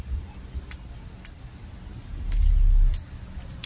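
Handling noise from a phone: about six sharp, scattered clicks and a brief low rumble about two and a half seconds in as the phone is moved in close.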